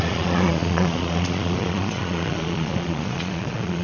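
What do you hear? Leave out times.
Street traffic noise: a vehicle engine running close by with a steady low hum, under a wash of street noise and a few faint clicks.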